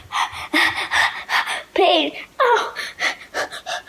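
A boy gasping and sucking in sharp breaths in mock pain, with two falling, pitched whimpering cries a couple of seconds in.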